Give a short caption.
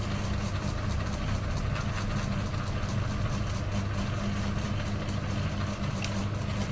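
Ceiling fan running steadily: a low, even motor hum with the rush of the spinning blades.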